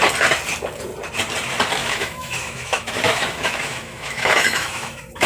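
Metal shovel blade scraping into soil and rubble in repeated strokes about once a second, with gritty clinks as it strikes stones.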